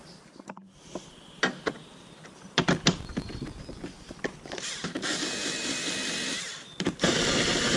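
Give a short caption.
Hand-tool work inside an open car door: scattered clicks and knocks of tools on metal parts.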